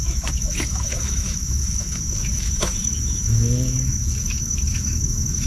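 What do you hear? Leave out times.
Steady high-pitched insect chorus from the riverside forest, with a low rumble underneath and a few sharp knocks scattered through.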